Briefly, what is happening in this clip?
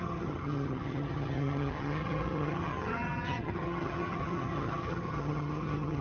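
Polaris Switchback Assault 850 snowmobile's two-stroke twin accelerating away.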